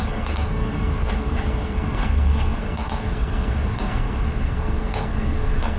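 A handful of sharp computer mouse clicks, irregularly spaced and some in quick pairs, over a faint low steady hum.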